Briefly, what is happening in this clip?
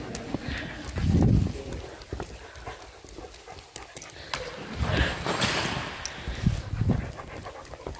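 A dog's claws clicking on a hard sports-hall floor as it walks and trots about, in irregular runs of taps.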